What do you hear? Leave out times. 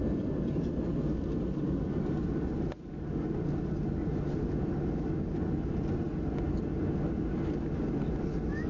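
Jet airliner cabin noise while taxiing: a steady low rumble of the engines at taxi power.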